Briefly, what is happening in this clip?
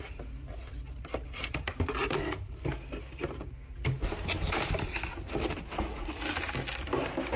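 Packaging crinkling and tearing and cardboard rustling as a Pokémon trading card game box is handled and opened, with irregular scrapes and sharp clicks and knocks from the handling.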